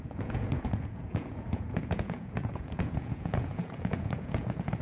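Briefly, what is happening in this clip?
Aerial fireworks display with many shells bursting in quick succession: a dense run of sharp cracks and pops over a continuous low rumble of booms.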